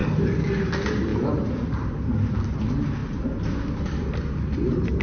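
Low talk and murmuring voices, with a few light clicks as plastic draw balls are twisted open.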